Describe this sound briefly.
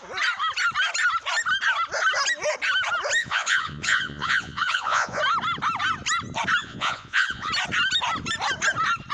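Several dogs barking and yapping rapidly and without let-up as they bait a tegu lizard.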